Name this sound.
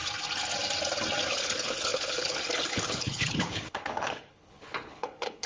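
water tap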